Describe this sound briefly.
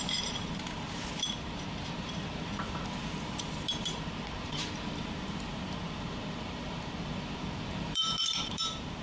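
Tableware being handled on a cutting board: scattered knocks and clinks of a ceramic plate and utensils, some ringing briefly, over a steady low hum.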